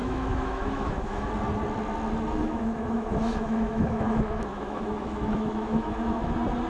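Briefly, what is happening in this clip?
Electric bike running at speed on pavement: the hub motor and 20 x 4 inch knobby fat tyres give a steady hum, under a rough low rumble of wind on the microphone.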